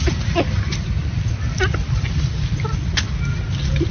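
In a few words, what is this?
monkey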